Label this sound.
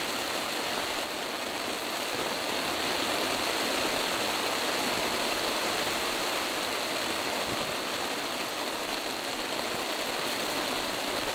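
rain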